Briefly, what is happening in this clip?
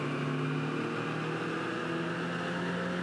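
Ford Mustang EcoBoost's turbocharged 2.3-litre four-cylinder, fitted with an Airaid intake tube, running a wide-open-throttle pull on a chassis dyno. The engine note climbs slowly and steadily in pitch for the whole pull.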